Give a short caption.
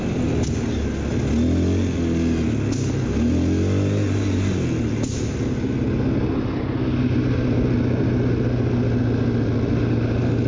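ATV engine running under way.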